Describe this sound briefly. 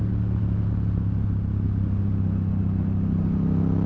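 Yamaha XSR700's 689 cc parallel-twin engine running at a steady cruise through a Two Brothers SR1 aftermarket exhaust.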